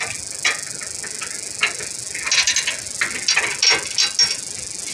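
Ratchet wrench clicking in short runs as a bolt or nut is turned, the clicks coming thickest in the middle of the stretch.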